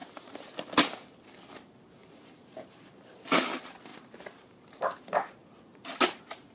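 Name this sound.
snow crunching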